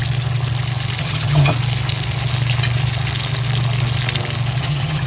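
Beaten eggs sizzling with light crackling in a hot oiled nonstick pan just after being poured in, over a steady low hum.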